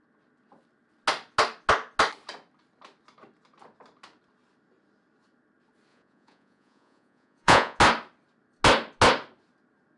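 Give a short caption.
Rubber mallet knocking on an edge-glued white oak panel held in pipe clamps, tapping the boards level: sharp knocks in quick groups of two to five.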